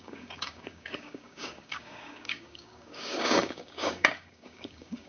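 Close-miked eating of instant spicy ramen noodles: wet chewing and smacking with small clicks throughout, and a louder, longer slurp of noodles about three and a half seconds in.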